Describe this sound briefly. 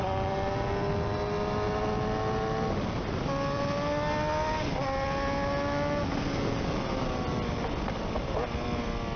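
Suzuki GSX-R600's inline-four engine pulling through the gears.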